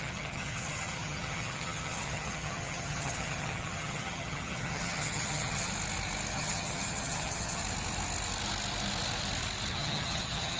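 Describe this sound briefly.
Diesel engines of 4WD farm tractors running steadily, a loud low engine drone, as the tractors work rotavators through a flooded paddy field.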